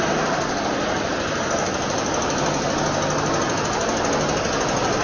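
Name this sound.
construction work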